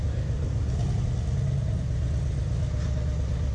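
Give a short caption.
Large touring motorcycle's engine idling with a steady low rumble.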